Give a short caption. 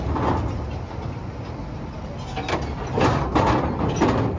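Heavy truck's diesel engine running low and steady as it hauls a laden lowbed trailer slowly along.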